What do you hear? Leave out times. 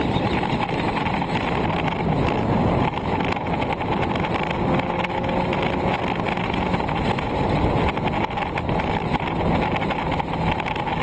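Steady wind and road noise on a moving camera travelling along a road, with a faint low hum underneath.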